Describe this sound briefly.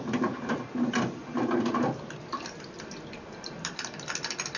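An ultrasonic cleaner's bath runs with a steady hiss and hum.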